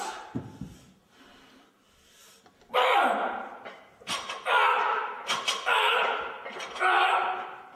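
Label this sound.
man grunting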